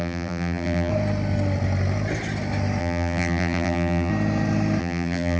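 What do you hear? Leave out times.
Diesel engine of a backhoe loader running steadily, its pitch stepping up and down a few times.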